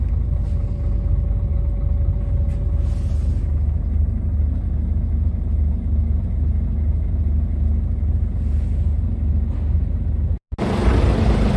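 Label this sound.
truck engine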